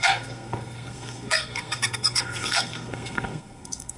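Stifled laughter: a few short, breathy squeaks and wheezes, held back and dying out about three and a half seconds in.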